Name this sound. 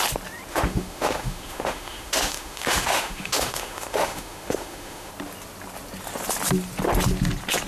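footsteps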